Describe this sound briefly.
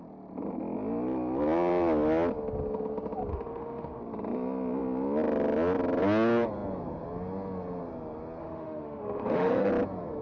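Kawasaki KX125 two-stroke motocross engine being ridden hard off-road, the throttle opened and shut again and again.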